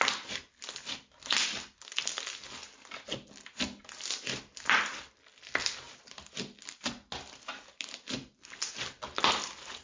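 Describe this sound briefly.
Crunchy slime with small beads mixed in being squeezed and kneaded by hand.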